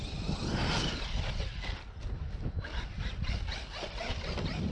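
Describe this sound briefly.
Traxxas X-Maxx RC monster truck on 6S power driving over grass and pavement: its electric motor whines up in bursts of throttle over a steady rumble of tyres and wind on the onboard microphone.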